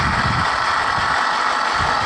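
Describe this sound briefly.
Heng Long 1/16 scale RC Panzer III running on grass: a steady whine from its electric drive motors and stock plastic gearboxes, with its Impact metal tracks rattling.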